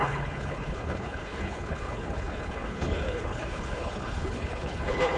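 Two car-horn honks, each just under a second long, one just after the start and one about four and a half seconds in, over steady traffic noise at a busy curb.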